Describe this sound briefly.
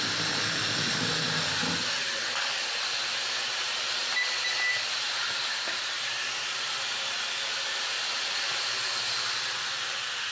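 Small toy quadcopter drone's four electric motors and plastic propellers whirring steadily with a thin high whine, its pitch and level shifting a few times as the throttle changes.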